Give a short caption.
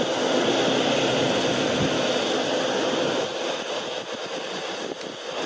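Rolls-Royce Trent 1000 jet engines of a Boeing 787-8 running as the airliner rolls along a wet runway.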